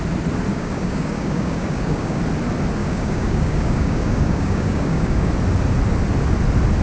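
Steady rushing noise of muddy water flowing through a drainage canal, with wind buffeting the microphone in a low, uneven rumble.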